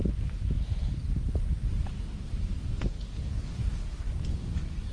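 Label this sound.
thunder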